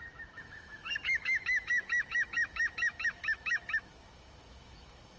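Middle spotted woodpecker calling: a series of short repeated notes, about five a second, faint at first and loud from about half a second in, stopping about three and a half seconds in.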